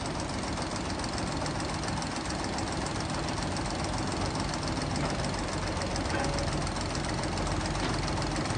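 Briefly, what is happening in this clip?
Large diesel engine of an old piece of heavy earthmoving machinery running under load with a steady clatter.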